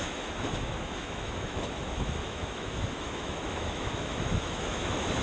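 Steady rush of river water around a whitewater raft, with wind noise on the microphone.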